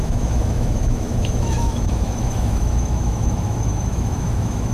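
Crickets chirring as one steady high tone, over a low steady rumble, with a few faint ticks about one and a half seconds in.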